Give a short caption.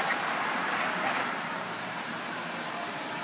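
Industrial machinery running with a steady noise.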